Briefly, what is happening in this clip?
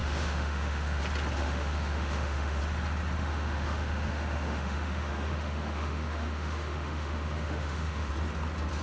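Heavy diesel engine of earth-moving machinery running under load, a deep steady rumble whose pitch rises and falls slowly several times.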